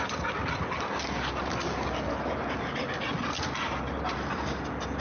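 A pit bull-type dog panting faintly, with one louder breath or sniff a little before four seconds in.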